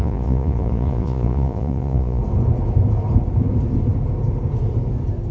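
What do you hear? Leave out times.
Passenger train running at speed, a steady low rumble heard from inside the carriage.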